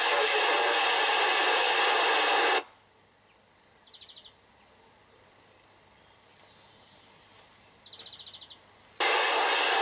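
CB radio receiver's speaker giving two bursts of a weak, noisy received transmission, each a few seconds long, the speech buried in static: a distant mobile station near the edge of range of a makeshift base aerial. In the quiet gap between them, two brief faint chirps.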